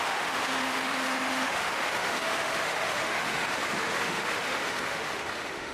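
Applause from a vast open-air crowd, slowly dying down.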